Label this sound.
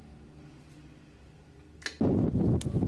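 wind noise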